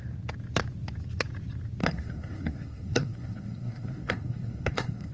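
Silicone pop-it fidget toy having its bubbles pressed one at a time: sharp, kind of loud pops about a second apart, two of them in quick succession near the end.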